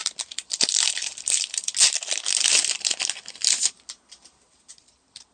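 Foil wrapper of a Magic: The Gathering booster pack being torn open and crinkled for about four seconds, followed by a few faint rustles of the cards.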